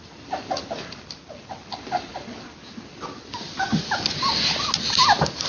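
Three-week-old puppies giving short, high squeaks and whimpers, more of them in the last couple of seconds, with two sharp clicks near the end.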